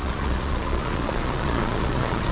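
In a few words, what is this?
ocean waves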